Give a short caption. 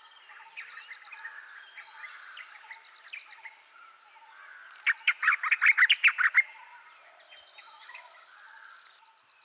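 Outdoor nature ambience.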